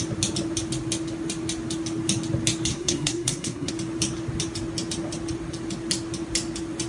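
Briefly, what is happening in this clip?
A cat's claws tapping and scratching at mirror glass as it paws at its reflection.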